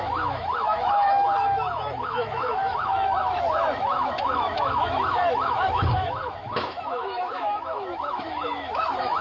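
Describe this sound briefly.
Siren in a fast yelp.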